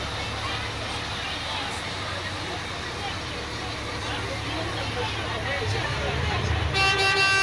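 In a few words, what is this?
vehicle horn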